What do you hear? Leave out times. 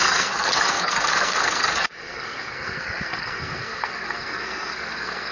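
Tata 715 TC army 4x4 truck's Cummins diesel engine running under load as the truck crawls over rough ground.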